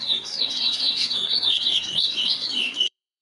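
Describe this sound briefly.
Trinidad bullfinch (chestnut-bellied seed finch) singing: a single short note.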